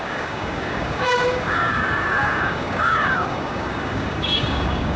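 A few short horn toots: a brief one a little over a second in, a longer one just after, and shorter ones around three and four and a half seconds, over a steady low rumble of traffic and engines.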